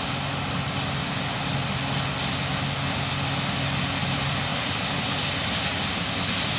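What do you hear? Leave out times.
Diesel harvest machinery running steadily at close range: a constant engine drone under a broad mechanical rush.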